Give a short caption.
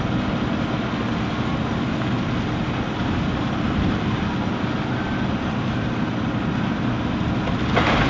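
Diesel engines of a Terex Finlay 883+ mobile screener and a New Holland Kobelco E305C excavator running steadily as the screener is loaded with limestone.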